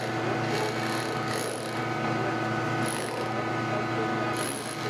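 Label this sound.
power tool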